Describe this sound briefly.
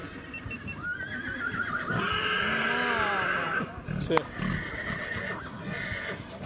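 A horse neighing.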